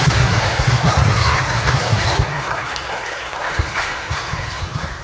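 Footsteps and shuffling with scattered low knocks from handheld microphones being moved, over a faint hiss that slowly fades.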